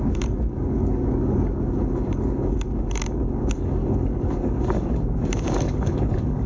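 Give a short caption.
Car driving on a road: steady engine hum and road rumble, with the engine note shifting in pitch several times as the speed changes.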